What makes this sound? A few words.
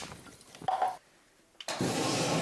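oven burner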